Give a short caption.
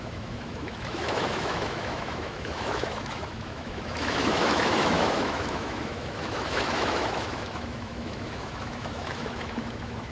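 Ocean surf washing in.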